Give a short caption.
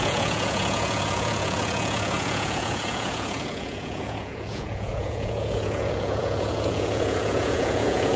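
Caterpillar diesel engine of a 2007 Peterbilt 386 semi tractor idling steadily with an even low hum.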